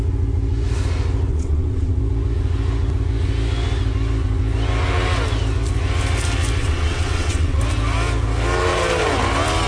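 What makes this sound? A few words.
snowmobile engine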